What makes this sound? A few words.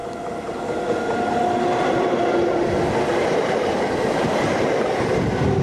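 electric train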